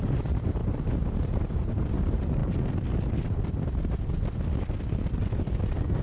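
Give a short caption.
Kawasaki Ninja 250 motorcycle under way, its parallel-twin engine running beneath heavy, steady wind buffeting on the microphone at riding speed.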